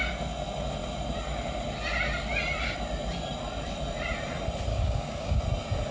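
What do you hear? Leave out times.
Coleman Northstar dual-fuel pressure lantern burning with a steady hiss.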